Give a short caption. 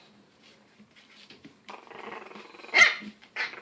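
Olde English Bulldogge puppies play-fighting.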